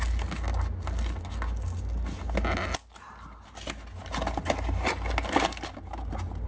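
Cardboard blind box being opened by hand: flaps tearing and scraping, then a foil bag being pulled out and crinkling near the end.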